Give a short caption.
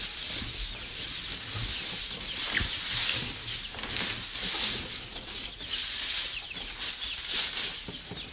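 Dry straw bedding rustling and crackling as handfuls are tossed and spread over a brooder floor, with young chicks cheeping now and then.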